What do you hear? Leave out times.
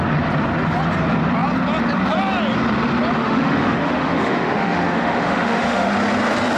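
A pack of IMCA Hobby Stock dirt-track race cars running together in a steady, loud engine drone as the field takes the green flag.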